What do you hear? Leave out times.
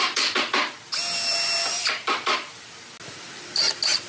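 Cordless drill with a countersink bit boring into wood in several bursts of steady motor whine.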